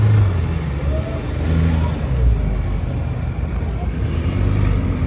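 An off-road 4x4's engine running steadily at low revs, with faint voices in the background.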